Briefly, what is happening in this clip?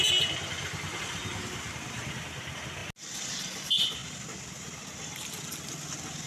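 Roadside traffic: an engine, likely a motorcycle's, idles nearby with a steady low throb, with short horn toots.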